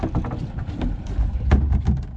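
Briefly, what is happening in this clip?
Freshly landed dorado (mahi-mahi) thrashing on the fiberglass floor of a small boat: a rapid run of slaps and knocks.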